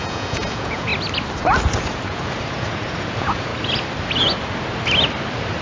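Mallard ducklings peeping while feeding, a scatter of short, high, rising peeps, with one louder, lower call about a second in.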